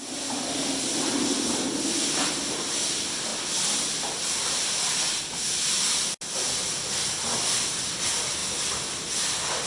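Many long-handled deck brushes scrubbing a wet tiled bath floor: a steady, dense hiss that cuts out for an instant about six and a half seconds in.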